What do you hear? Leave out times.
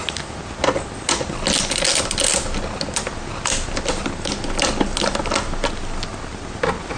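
Hand screwdriver driving screws into a generator's plastic shroud, with scattered light clicks and ticks of the tool and the plastic being handled.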